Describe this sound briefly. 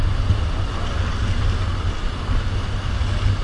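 Wind buffeting the microphone over the steady rush of river water.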